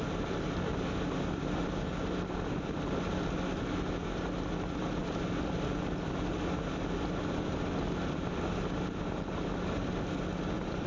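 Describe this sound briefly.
Engine of a side-by-side off-road vehicle running steadily under way on a dirt and gravel trail, a constant drone with a steady low hum, mixed with tyre and wind noise.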